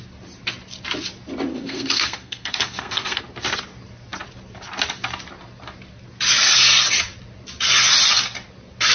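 Cloth and paper rustling, then a freshly sharpened Maxam hunting knife slicing through a sheet of notebook paper in three strokes, each a smooth hiss under a second long, starting about six and a half seconds in: a paper cut test of the new edge.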